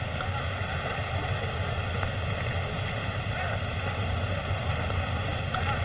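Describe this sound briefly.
Steady hiss with a low hum from an old 1930s film soundtrack, with no distinct sound events.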